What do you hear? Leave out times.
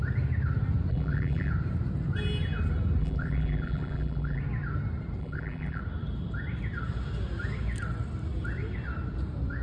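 Car alarm siren.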